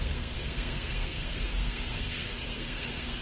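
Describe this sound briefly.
Kitchen tap running into a sink while dishes are washed by hand: a steady rush of water with a faint constant hum underneath.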